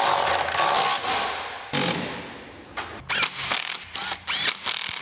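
Cordless power ratchet running engine-mount bolts down: one long run, a second shorter one about two seconds in, then several short bursts near the end as the bolts snug up.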